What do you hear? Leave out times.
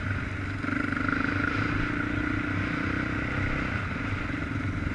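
Quad ATV engine running under load as it is ridden over a dirt track, its note rising and falling with the throttle, heard from a helmet-mounted camera. There are a few brief louder bursts along the way.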